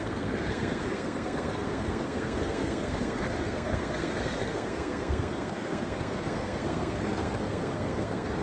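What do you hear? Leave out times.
Floodwater of a swollen river rushing steadily, a continuous even rushing noise.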